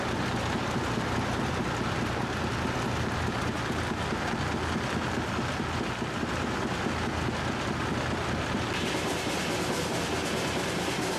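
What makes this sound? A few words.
steam whistle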